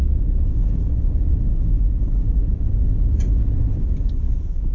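Steady low rumble of a Jeep Wrangler driving at highway speed on pavement, heard from inside the cab: engine, tyre and wind noise together, with a couple of faint ticks midway.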